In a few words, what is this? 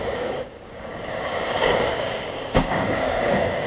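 ocean water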